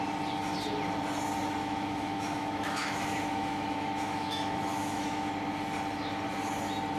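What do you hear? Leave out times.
Heavy metal mould parts for brake-drum casting knocking and clanking as they are lifted, fitted together and set down.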